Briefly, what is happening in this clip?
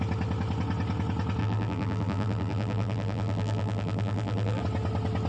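Wooden fishing boat's engine running steadily with a fast, even throb.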